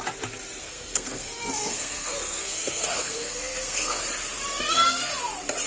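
Tomatoes and onion-spice masala sizzling in hot oil in a cooking pot, a steady hiss with a few clicks of the stirring spoon. About five seconds in, a young child lets out a high wailing cry that rises and falls.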